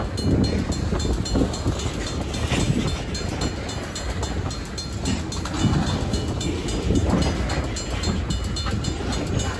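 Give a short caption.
Freight cars of a passing train, tank cars and covered hoppers, rolling by at a grade crossing: a steady rumble of steel wheels on rail with repeated clacks.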